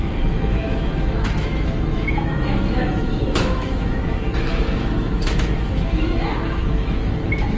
spielsalon am abend, spielautomaten und billardtische
soundmap:
social ambiences, topographic field recordings